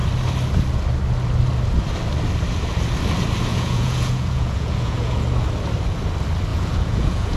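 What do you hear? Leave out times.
Small sea waves washing over a rocky shore, the surf swelling now and then, with wind rumbling on the microphone underneath.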